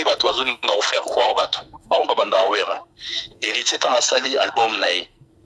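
Speech only: a voice talking in four quick phrases with short pauses between them.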